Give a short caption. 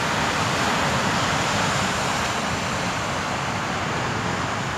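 Sea waves breaking and washing up a sandy beach.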